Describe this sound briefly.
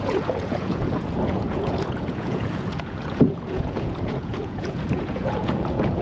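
Strong wind buffeting the microphone over water splashing from a kayak being paddled.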